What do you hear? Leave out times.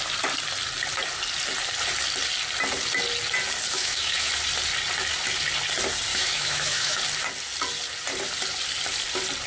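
Prawns frying in hot ghee and oil in a kadai, sizzling.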